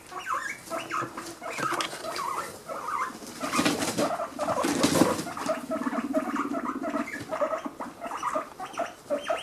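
Guinea pigs making many short, repeated squeaks and chirps. A low buzzing sound lasts a couple of seconds about halfway through, with a brief rustle around the middle.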